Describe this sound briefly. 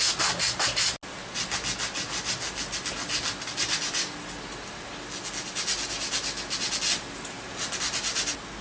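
Small wooden block sanded by hand on a sanding stick.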